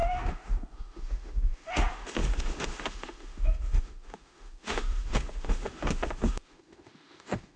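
Footsteps crunching through snow and brush in an uneven walking rhythm, pausing briefly near the end.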